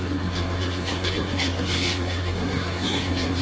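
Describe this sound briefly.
Steady low drone of a boat's engine, with short high calls of gulls flying close around it.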